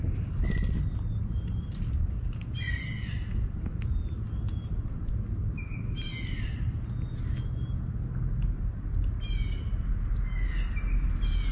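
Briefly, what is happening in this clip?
Blue jays calling.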